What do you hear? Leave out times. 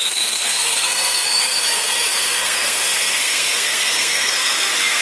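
General Electric F101 turbofan running.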